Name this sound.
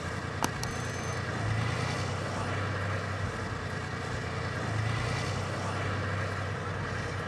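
vehicle engine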